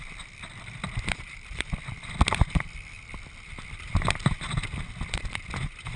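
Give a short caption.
Mountain bike riding over a rough, rocky trail, recorded by a GoPro in its case: a constant rumble of tyres on stones and dirt with frequent irregular knocks and rattles from the bike.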